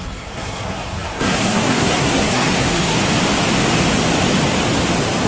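Outdoor background hiss. Under one and a half seconds in, a loud, steady rushing noise cuts in abruptly and holds evenly to the end.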